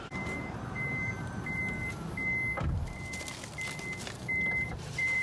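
Minivan's power sliding side door running with its warning beeper: a steady high beep repeating about one and a half times a second. A heavy clunk about two and a half seconds in and another near the end.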